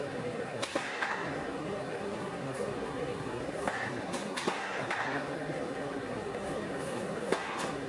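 Compressed-air power hammer (the KZ100) striking steel bar stock on its die: about seven blows in three short groups, each a sharp impact with a brief ring, over a steady background noise.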